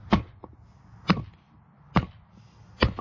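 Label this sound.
ingot mold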